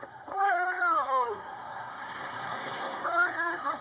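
An announcer's long, drawn-out call over a public-address system, falling in pitch. It gives way to a steady din of demolition-derby car engines and crowd noise as the cars set off, and the announcer's voice returns near the end.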